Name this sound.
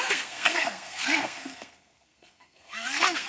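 RC boat motor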